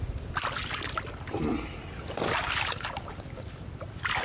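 Pond water splashing and sloshing in three short bursts, about half a second in, midway and near the end, as a wet cast net is rinsed and gathered by hand while wading in shallow water.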